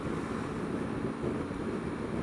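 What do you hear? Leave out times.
Wind rushing over the microphone of a moving Honda Dio scooter, with the scooter's small engine running steadily underneath as a low held tone.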